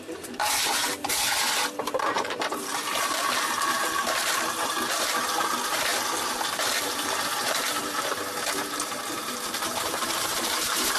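Hot water pouring steadily into a plastic bucket to mix calf milk powder, with sharp clinks about once a second; the pouring stops suddenly near the end.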